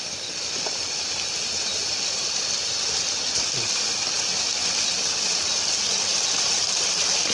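River water rushing over rocks, a steady hiss that grows a little louder toward the end, with a high even drone of insects above it.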